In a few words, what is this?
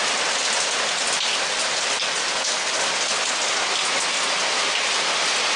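rain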